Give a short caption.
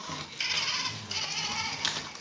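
Small electric radio-controlled toy cars whirring as they drive, their motors and gears coming and going in several short bursts of throttle.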